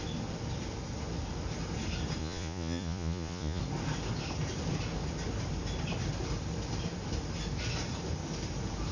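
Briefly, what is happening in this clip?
Moscow Monorail train running along its elevated beam, heard from inside the car: a steady low rumble from its rubber-tyred running gear, with faint scattered clicks and rattles.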